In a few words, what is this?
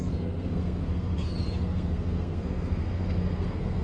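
gull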